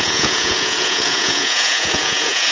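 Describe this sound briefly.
Angle grinder grinding down a weld bead on steel rebar, running loud and continuous.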